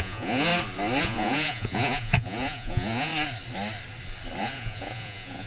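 Dirt bike engine under way, its pitch rising and falling over and over as the throttle is worked over rough ground, with two sharp knocks at about two and three seconds in.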